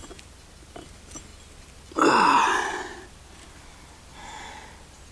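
A person's breath close to the microphone: one loud, breathy exhale about two seconds in that fades within a second, and a fainter breath later. Two small clicks come about a second in.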